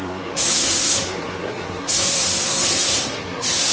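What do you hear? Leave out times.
Compressed air hissing in three loud blasts from an air nozzle, the first short and the last running on, over a steady machine hum.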